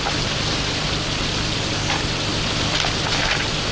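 Steady hiss and low hum of an old film soundtrack, with a sharp click about three seconds in.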